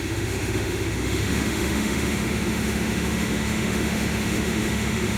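Heavy machine engine running steadily while an excavator is hoisted on crane cables; its note steps up and grows fuller about a second in.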